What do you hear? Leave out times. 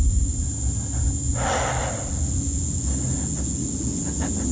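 Tense film soundtrack.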